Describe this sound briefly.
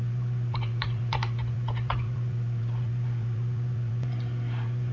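Computer keyboard keystrokes typing a date.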